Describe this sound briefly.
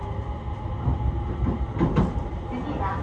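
JR East E721-series electric train heard from inside the carriage while running: a steady rumble of wheels on rail with irregular clicks and knocks throughout.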